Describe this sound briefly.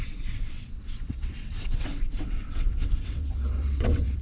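Scattered light knocks, clicks and rubbing from handling the boiler's internal parts.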